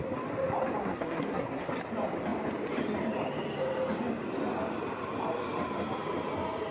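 JR West 225-series electric train running past on the track: steady running noise with wheels clattering over rail joints and short squeals now and then.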